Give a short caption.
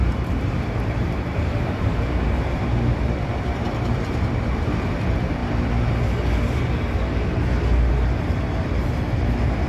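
Freight train of enclosed autorack cars rolling past, a steady low rumble of steel wheels on rail.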